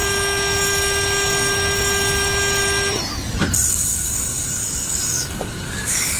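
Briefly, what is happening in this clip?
Wood lathe running with a steady whine while a hollowing tool cuts inside a spinning wooden cylinder.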